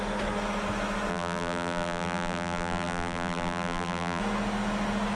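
An electric fan running with a steady, unchanging hum.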